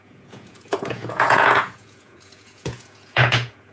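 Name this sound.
spoon and pot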